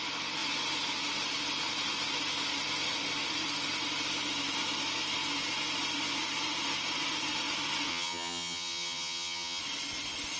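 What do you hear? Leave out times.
Band sawmill running and sawing a teak log into boards. The machine noise stays steady but changes in tone several times.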